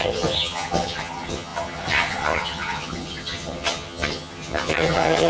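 A hand working freshly set cheese curd in its whey inside a large aluminium pot: liquid sloshing and splashing while the curd is settled and the whey comes off slowly.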